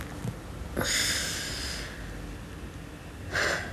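A woman's faint, heavy breaths: a long exhale about a second in and a shorter breath near the end.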